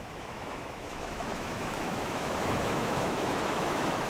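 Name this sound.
ocean waves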